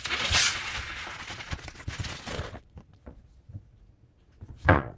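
Plastic bubble wrap crinkling and rustling as it is unrolled from around a small cardboard box, for nearly three seconds, then stopping. A single short, sharp sound comes near the end.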